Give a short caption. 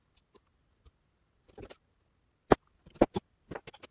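Irregular clicks, taps and clinks of hand tools and metal parts being handled while a minibike is assembled.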